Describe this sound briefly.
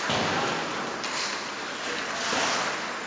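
Ice hockey game heard from the stands: skates scraping the ice and several sharp knocks of sticks and puck, with people's voices in the rink.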